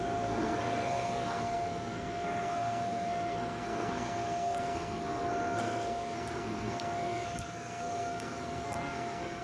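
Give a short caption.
Shark upright vacuum cleaner running steadily while pushed over carpet, a whine holding one steady pitch over the rush of air.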